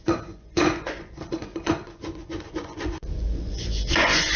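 Orange zest being grated on a metal box grater: a run of short rasping strokes, about two or three a second. Near the end, a knife cuts through the orange with one loud knock onto a wooden cutting board.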